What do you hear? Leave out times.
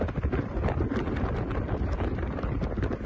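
Heavy wind buffeting the microphone from a moving vehicle, over a low rumble of road noise.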